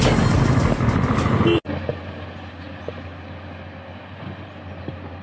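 Loud wind and engine noise of riding on a motorcycle, which cuts off suddenly about one and a half seconds in. It gives way to a much quieter steady low engine hum.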